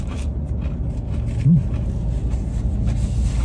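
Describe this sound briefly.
A man chewing a crispy breaded onion ring, with faint crunching, over a low steady rumble of traffic.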